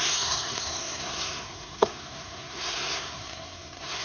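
Small fish with spice paste sizzling as they fry in a steel wok, stirred and scraped with a metal spatula; the sizzle swells and eases as it is stirred. One short metallic clink of the spatula against the wok about two seconds in.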